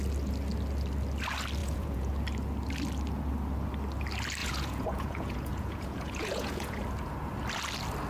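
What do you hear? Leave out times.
Small waves lapping on a pebble shore, with irregular splashes and clicks of water washing over the stones.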